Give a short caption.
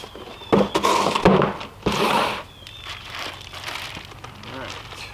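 Plastic wrapping crinkling and rustling as long wrapped parts are lifted out of a cardboard box and handled.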